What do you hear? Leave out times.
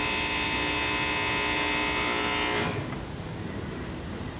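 A steady electric buzz like a small motor.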